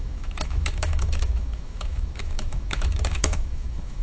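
Typing on a computer keyboard: a quick, irregular run of key clicks starting about half a second in and lasting about three seconds, over a low steady hum.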